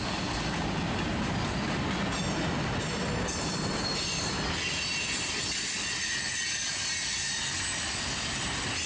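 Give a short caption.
Freight cars of a mixed freight train rolling past: a steady rumble and clatter of steel wheels on rail.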